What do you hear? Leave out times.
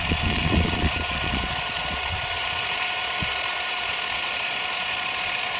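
Ryobi cordless impact driver running steadily with no load.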